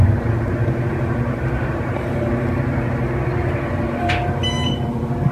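Otis Series 5 hydraulic elevator car travelling up between floors, a steady low hum heard inside the cab. Near the end comes a short beep-like tone as the car reaches the third floor.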